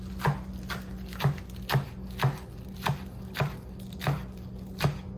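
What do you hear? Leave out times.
A chef's knife chopping celery on a wooden cutting board.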